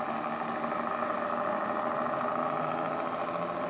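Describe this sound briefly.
Diesel engines of a first-generation diesel multiple unit working hard under power, putting out dark exhaust smoke.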